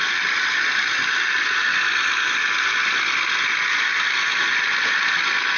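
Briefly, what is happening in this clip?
Dapol model Class 22 diesel locomotive with a train of milk tank wagons running on model track: a steady whirring and clattering of its motor, gears and wheels on the rails, mixed with the diesel engine sound from its DCC sound decoder.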